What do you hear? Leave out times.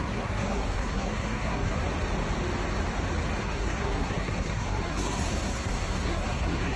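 Steady low rumble of buses idling in a bus interchange.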